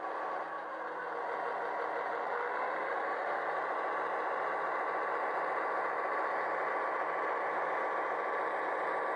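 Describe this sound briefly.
Model locomotive sound decoder (Soundtraxx Tsunami 2) playing an EMD diesel engine through the small cube speakers of a moving HO-scale MP15AC switcher.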